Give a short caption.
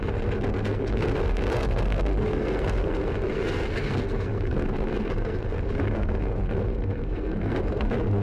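Mitsubishi Lancer Evolution III's turbocharged four-cylinder engine running hard under load, heard loud inside the cabin at a fairly steady pitch, with road and tyre noise underneath.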